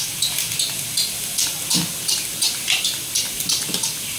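Hot oil crackling faintly in a frying pan of stir-fried noodles and sausage, short sharp pops coming irregularly, two or three a second.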